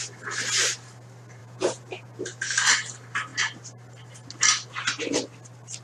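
Trading cards and packaging being handled on a table: short, irregular rustles and scrapes a second or so apart, over a steady low electrical hum.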